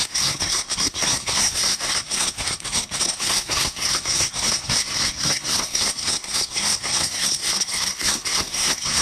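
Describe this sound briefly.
Metal crown bottle caps shaken together, a continuous clinking rattle repeating in a fast, even rhythm.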